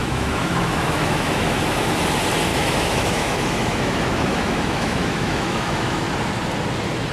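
Steady rushing outdoor noise with no distinct calls, footsteps or other events standing out.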